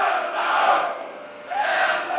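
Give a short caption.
A crowd of men chanting a protest slogan in unison, loudly.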